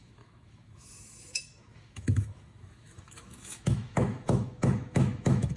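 Hard parts being knocked on a workbench: a single click and a thud, then six sharp knocks in quick succession, about three a second.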